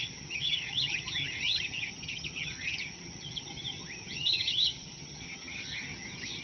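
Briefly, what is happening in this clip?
Many birds chirping and twittering over a steady high-pitched insect drone, the waterhole's natural chorus.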